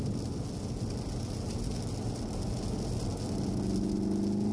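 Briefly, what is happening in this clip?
Cabin sound of a VW Golf VII R with its 2.0-litre turbocharged four-cylinder off the throttle, giving a low rumble with tyre and road noise on wet tarmac as the car slows into a corner.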